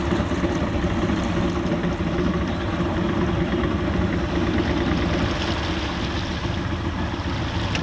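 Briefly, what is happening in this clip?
Outboard motor of a rigid-inflatable boat running steadily.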